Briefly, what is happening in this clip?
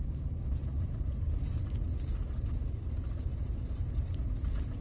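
Steady low rumble of a motorhome driving along a paved road, engine and tyre noise.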